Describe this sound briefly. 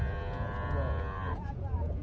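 Cattle mooing.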